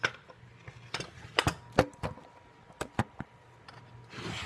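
A run of sharp knocks and taps as a phone camera is handled and repositioned on a kitchen counter, then a short rustle near the end.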